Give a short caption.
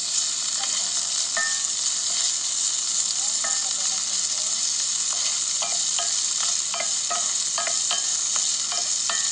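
Sliced onion and green vegetables sizzling steadily in hot oil in a pan. They are being stirred, with scattered short crackles and light clicks of a wooden spatula against the pan.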